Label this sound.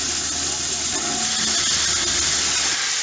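steam locomotive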